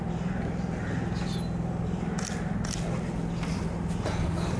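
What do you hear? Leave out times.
Scattered sharp camera-shutter clicks, about ten in all, over a steady low electrical hum from the public-address system.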